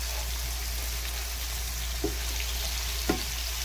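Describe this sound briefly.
Marinated fish strips sizzling as they fry in hot oil in a nonstick pan.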